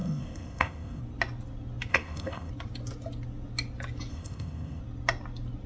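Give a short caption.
Plastic rice paddle stirring thick chocolate rice porridge in a glass pot, tapping and scraping against the glass in irregular light clicks, a few of them sharper, over a low steady hum.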